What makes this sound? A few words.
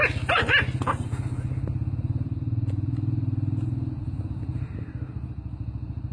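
puppy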